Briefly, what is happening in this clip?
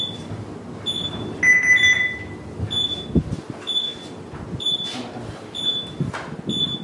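Ship bridge console alarm beeping.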